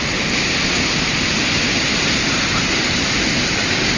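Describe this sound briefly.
Fast-flowing river rushing steadily over shallow rapids.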